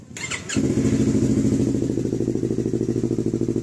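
Yamaha R3 parallel-twin engine breathing through a replica Yoshimura R77 exhaust, firing up under a second in and settling into a steady, evenly pulsing idle.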